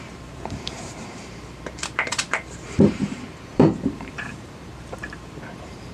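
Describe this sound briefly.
Light handling noises while cleaning inside an opened VCR.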